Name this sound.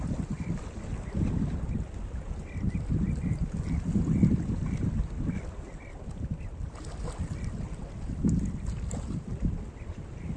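sea waves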